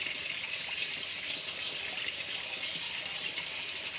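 Steady rush of flowing, trickling water, unbroken throughout.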